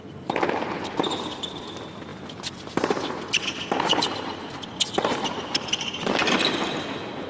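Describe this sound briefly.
Tennis rally on a hard court.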